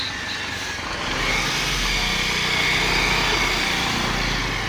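HRTC bus's diesel engine running as the bus drives past and pulls away along a dirt road, growing louder about one and a half seconds in.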